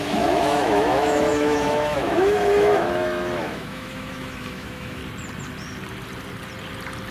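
Radio-controlled model motorboat running on the water. Its motor's whine rises and falls in pitch for about four seconds, then drops to a quieter, steady hum. Faint bird chirps over it.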